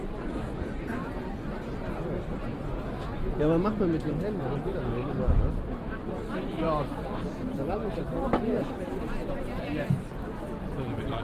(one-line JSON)
{"title": "cologne, domplatte, weihnachtsmarkt", "date": "2008-12-23 17:25:00", "description": "weihnachtsmarkt ambience auf der domplatte abends.drehorgelklänge und kirchglocken im regen, fröhlichen treiben zahlreicher glühweinkonsumenten zwischen diversen fress- und accessoirständen\nsoundmap nrw - weihnachts special - der ganz normale wahnsinn\nsocial ambiences/ listen to the people - in & outdoor nearfield recordings", "latitude": "50.94", "longitude": "6.96", "altitude": "62", "timezone": "Europe/Berlin"}